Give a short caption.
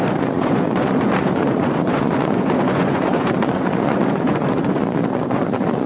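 Loud, steady wind buffeting the microphone, with the even drone of a coaching launch's outboard motor and water rushing past the hull underneath.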